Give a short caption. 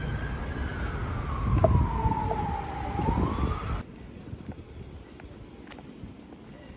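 A siren wailing in one slow rise and fall over street traffic.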